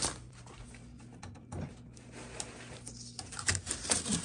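Blue shipping tape being peeled off a new gas stove's enamel top and plastic wrap: a dry crackling rip, loudest right at the start and again near the end.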